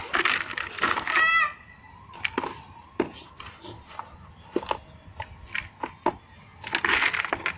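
Bangles clinking against each other as hands press and spread soil mix in a plastic pot. There is a dense flurry of clinks near the start and again near the end, with scattered single clinks between.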